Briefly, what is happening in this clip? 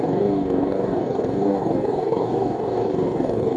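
Walk-behind petrol lawn mower with a Briggs & Stratton engine running steadily under load as it cuts grass, with a few faint ticks.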